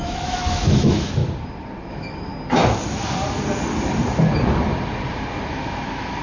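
Stockholm Metro C14 train standing at a platform: a thump at the start and a few low knocks, then a sudden hiss about two and a half seconds in that lasts nearly two seconds. A steady whine runs on after it.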